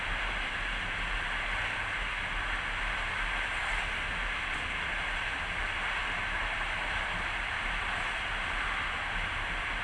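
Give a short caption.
Steady running noise of a moving passenger train, the wheels rumbling on the rails, heard from inside the carriage.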